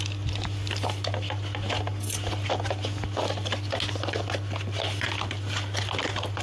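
Hard plastic toy trucks being handled and pushed about, giving irregular light clicks and knocks of plastic on plastic, over a steady low hum.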